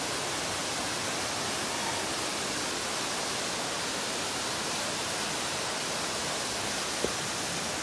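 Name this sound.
waterfall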